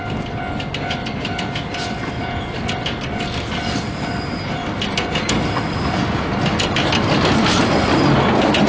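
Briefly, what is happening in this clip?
A narrow-gauge forest railway train hauled by the Amamiya No. 21 steam locomotive runs past close by, its wheels clicking over the rail joints.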